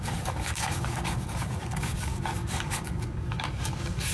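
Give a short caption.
Paper rustling and sliding as a handmade paper journal's tags and pages are handled: a tag slid out of its pocket and pages turned, with scattered light taps and clicks over a faint, steady low hum.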